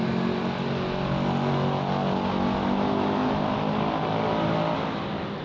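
A motor vehicle engine running steadily, its note shifting a little partway through and dying down about five seconds in.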